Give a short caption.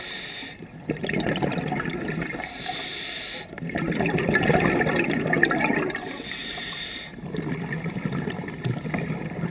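Scuba regulator breathing heard underwater: a short hiss of each inhale through the demand valve.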